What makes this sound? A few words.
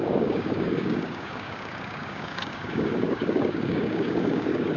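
tractor engine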